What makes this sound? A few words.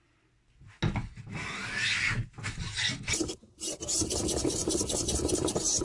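hand plane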